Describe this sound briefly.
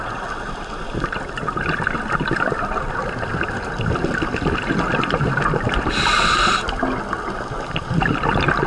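A scuba diver's regulator breathing underwater.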